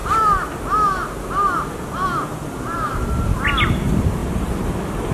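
A bird calling in a quick series of about seven harsh, arched calls, roughly two a second, the last one rising in pitch about three and a half seconds in, over a low background rumble.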